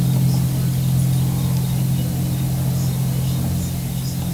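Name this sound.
engine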